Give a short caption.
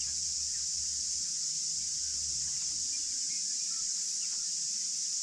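Steady high-pitched insect chorus.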